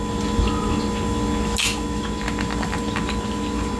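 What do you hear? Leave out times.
Close-miked, closed-mouth chewing of a mouthful of steak.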